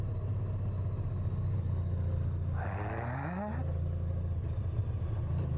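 Honda VFR1200X's V4 engine running steadily under the rider at low road speed, with a brief voice heard about two and a half seconds in.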